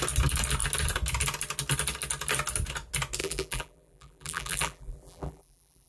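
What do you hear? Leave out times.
Typing on a mechanical keyboard with clicky blue switches: two single keystrokes.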